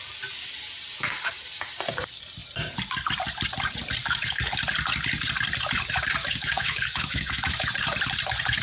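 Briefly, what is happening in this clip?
Egg, milk and cinnamon batter being beaten by hand in a glass bowl.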